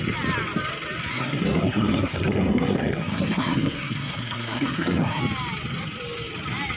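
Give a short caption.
Outrigger fishing boat's engine running steadily, with voices faintly heard over it; the noise dips briefly a few times.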